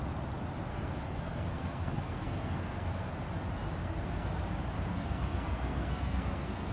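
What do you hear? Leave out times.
Steady rumble of a short freight train rolling across a concrete trestle bridge, its wheels running on the rails, led by an EMD GP40-2 diesel locomotive.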